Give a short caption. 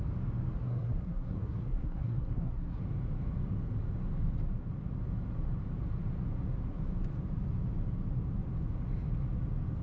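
2008 Suzuki Swift Sport ZC31's 1.6-litre VVT four-cylinder engine running steadily while driving, together with road and tyre rumble.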